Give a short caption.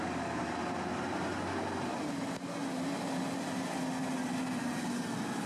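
CNG-powered Peterbilt garbage truck with an Amrep automated side-loader body driving toward, its engine running with a faint steady whine over an even hiss from the tyres on wet pavement.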